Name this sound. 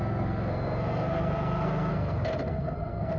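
motorcycle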